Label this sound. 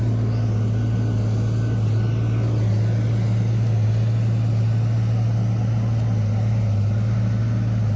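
diesel engine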